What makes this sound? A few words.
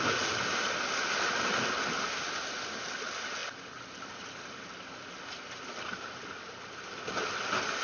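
waves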